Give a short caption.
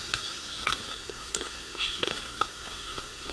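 Forest ambience: a steady insect buzz with birds chirping. It is broken by irregular sharp clicks and snaps.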